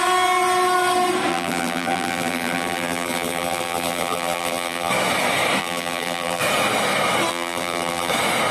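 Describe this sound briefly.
Indian Railways WAG-7 electric freight locomotive sounding its air horn in two long blasts with a short break.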